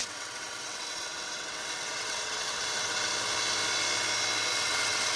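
A steel twist drill is ground against the Norton Blaze abrasive belt of a running 2x72 belt grinder. The grinding stops abruptly about a quarter second in as the drill is lifted off, and the grinder keeps running unloaded, running steadily.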